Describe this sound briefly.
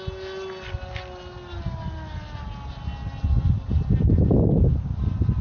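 Electric motor and propeller of a Carbon-Z Scimitar RC flying wing whining as it flies overhead. The pitch slides up and down with each pass.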